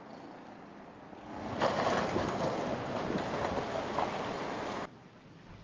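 Fast-flowing floodwater rushing and churning, swelling into a loud, even rushing noise about one and a half seconds in and cutting off abruptly about four and a half seconds in, leaving a quieter steady rushing.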